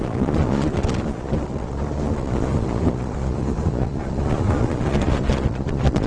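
Heavy wind rushing over the microphone of a moving motorcycle, over the low steady drone of a BMW R1200GS flat-twin engine at road speed.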